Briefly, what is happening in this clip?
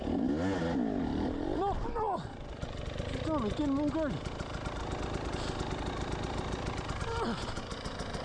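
KTM 250 EXC two-stroke dirt bike engine at low speed, its revs rising and falling over and over in short throttle blips as it picks through slow, technical ground.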